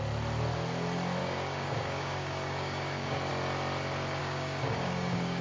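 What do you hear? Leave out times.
Motorcycle engine revved to around 5000 RPM and held there for a charging-system voltage test.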